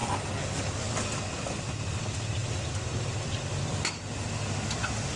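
Flat-fender Jeep's engine running slowly at low revs as it crawls over boulders, a steady low drone. One sharp crack comes about four seconds in.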